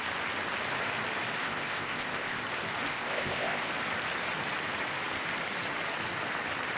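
Audience applauding: dense, steady clapping that holds at one level throughout.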